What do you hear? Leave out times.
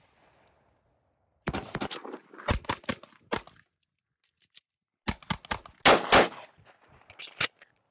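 Firearm shots in rapid strings, several quick shots at a time separated by pauses.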